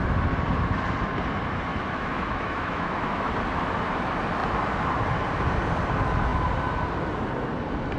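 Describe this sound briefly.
Jet engines of an arriving Boeing 737-800, its CFM56 turbofans, giving a loud steady rumble with a whine that slowly falls in pitch.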